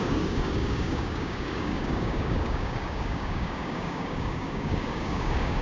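Ocean surf breaking and washing over a rocky shoreline, with wind rumbling on the microphone: a steady, even wash of noise.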